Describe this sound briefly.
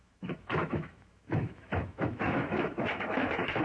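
A cell door and its lock being worked: a run of knocks, clanks and rattles.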